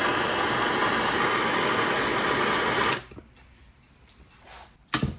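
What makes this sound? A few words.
gas torch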